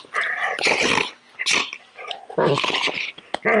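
Black poodle growling and snarling in a series of short bursts while its coat is being combed, a sign that it objects to the grooming.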